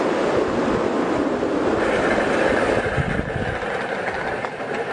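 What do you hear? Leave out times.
A 1/8-scale ride-on miniature train rolling along its track: a steady rumble of steel wheels on the rails.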